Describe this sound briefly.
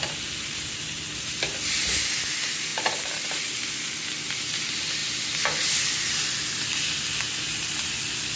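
Chilli-marinated chicken leg quarters sizzling on a ridged nonstick grill pan, with a few sharp clicks of metal tongs against the pan as the pieces are turned.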